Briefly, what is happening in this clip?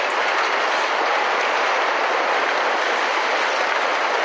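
Tsunami floodwater surging through a town and carrying wreckage: a steady, unbroken rushing noise.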